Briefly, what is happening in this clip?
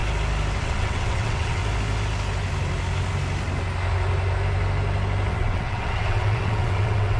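Engine of a long-tail boat running at cruising speed, a loud low steady hum with water rushing past the hull.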